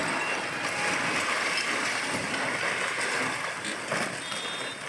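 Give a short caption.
Part of a reinforced-concrete building collapsing under a demolition excavator.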